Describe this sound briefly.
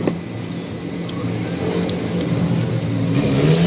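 Steady road-vehicle engine noise.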